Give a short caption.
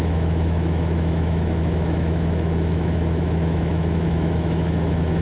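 Steady low drone of a Saab 340's turboprop engines and propellers heard inside the passenger cabin during descent.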